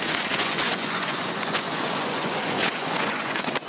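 Mil Mi-8 twin-turbine helicopter running close by: loud, even engine and rotor noise with a steady high whine, and wind buffeting the microphone.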